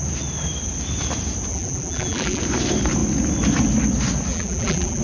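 Insects, crickets, trilling as one steady high tone, with footsteps and rustling of dry brush and leaves underfoot.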